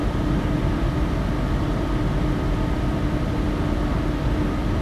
Ici il n'y a que des sons anthropiques en cette saison, ventilation de l'Espace Montagne, parachutistes, véhicules en circulation.